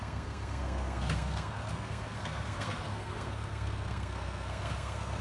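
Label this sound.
tractor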